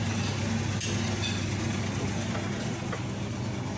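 Steady low machine hum with a light clink about a second in.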